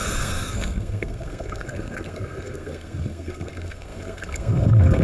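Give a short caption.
Scuba diver breathing through a regulator underwater.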